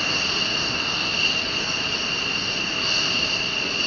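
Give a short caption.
F-16 fighter's single turbofan engine at low power during taxi: a steady, high-pitched whine over a rushing jet noise.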